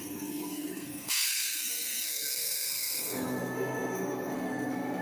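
Toilet-paper log saw cutting machine running with a steady hum, broken about a second in by a sudden loud hiss that lasts about two seconds, after which the hum returns.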